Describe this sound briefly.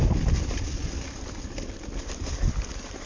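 Cube Stereo Hybrid 160 full-suspension e-mountain bike ridden fast down a dirt trail: its tyres rumble over the ground, the bike rattles and knocks over the bumps, and wind buffets the microphone.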